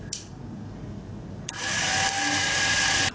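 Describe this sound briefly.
Small electric motors on a hobby robot whirring.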